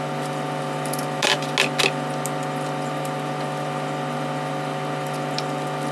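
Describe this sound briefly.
A few sharp metallic clicks and clinks from a starter motor's steel housing and its pole-shoe screws being handled and threaded in by hand.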